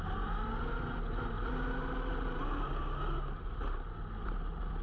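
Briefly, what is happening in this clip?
Traxxas X-Maxx electric RC monster truck running flat out over grass, its brushless motor and drivetrain whining in pitches that rise and fall with the throttle, over constant rumble and rattle from the rough ground. Heard from a camera mounted on the truck itself.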